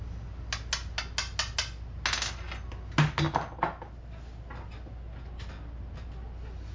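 Metal carburetor parts clicking and clinking as they are handled and set down on a wooden table. There is a quick run of sharp clicks in the first half, the loudest about three seconds in, then only a few faint ticks.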